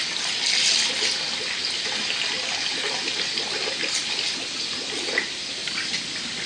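Used antifreeze poured from a drain pan through a filter funnel into a Duramax diesel's cooling system: a steady trickling stream of liquid, with a few light clicks.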